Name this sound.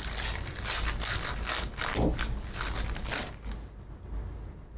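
foil wrapper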